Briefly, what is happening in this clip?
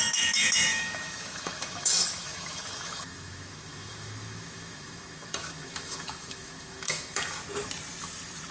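Metal pots and utensils knocking and clinking, with a long stretch of a spatula stirring and scraping through tomato paste sauce frying and sizzling in a pot.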